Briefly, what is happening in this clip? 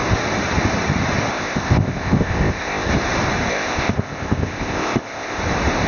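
Ocean surf breaking and washing ashore, with wind rumbling on the microphone in gusts.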